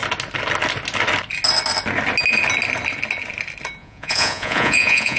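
Dark chocolate chips pouring from a foil bag into a stainless steel measuring cup: a dense rattle of small clinks, with the foil bag crinkling. There is a brief pause about four seconds in, then the pouring starts again.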